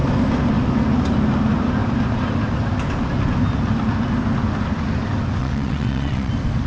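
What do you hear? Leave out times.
A 7½-inch gauge ride-on miniature train passing and moving away.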